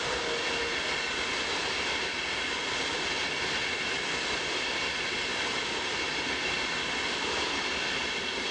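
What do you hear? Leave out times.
ÖBB Railjet passenger train running through at speed.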